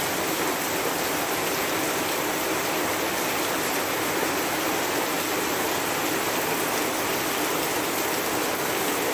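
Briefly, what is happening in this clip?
Steady heavy rain, an even hiss of falling water.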